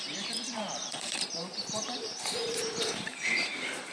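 Small birds chirping, with a quick cluster of three sharp clicks a little over a second in.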